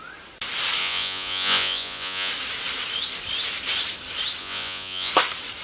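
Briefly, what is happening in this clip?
Dry grass thatch rustling and scraping as panels are handled and set on a pole frame, with a few sharp knocks. Small birds chirp now and then in the background.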